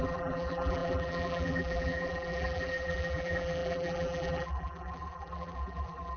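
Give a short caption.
Alaska Railroad passenger train running, with a steady rumble.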